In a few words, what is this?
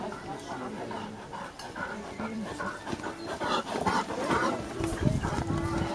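voices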